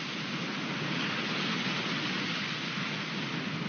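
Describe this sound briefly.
Ocean surf.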